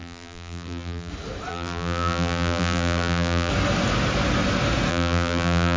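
Automatic gantry car wash machine running. About two seconds in, a short rising whine leads into a louder, steady rushing hum.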